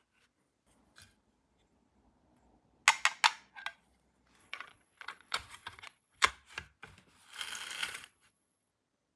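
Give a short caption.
Small hard plastic toy pieces from a toy doctor and dentist play kit clicking and clattering as they are unpacked and handled, in several short clusters with quiet pauses between.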